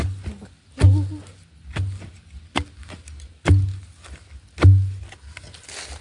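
A long-handled iron digging spade being driven into dry, root-filled soil: six dull thudding blows, about one a second.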